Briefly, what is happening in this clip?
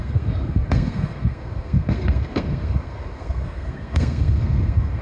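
Aerial fireworks shells bursting in the sky: about six sharp booms.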